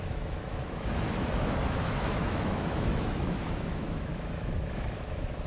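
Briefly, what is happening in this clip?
Wind rumbling against the microphone by the sea.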